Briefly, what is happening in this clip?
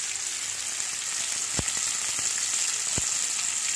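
Slices of spice-marinated seer fish shallow-frying in oil on an iron tawa.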